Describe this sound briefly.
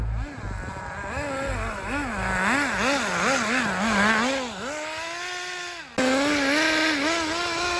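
Nitro RC drift car's small glow engine revving up and down in quick throttle blips.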